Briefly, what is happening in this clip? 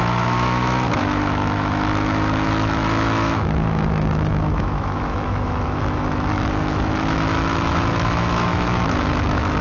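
2018 KTM 790 Duke's parallel-twin engine through its stock exhaust, heard onboard while riding: the engine note climbs under acceleration and sinks off the throttle, with several abrupt jumps in pitch at gear changes.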